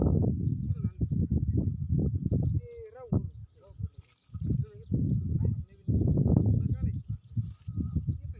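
People talking in conversation.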